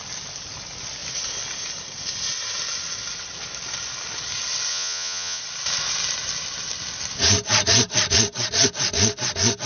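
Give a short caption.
Water poured from a kettle into a pot over a campfire, a soft splashing pour.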